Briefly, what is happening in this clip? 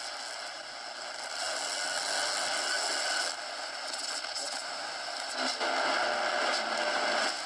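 Shortwave static and hiss from an AudioCrazy AC-Q1AR portable radio's loudspeaker as the tuning knob is turned across the band between stations.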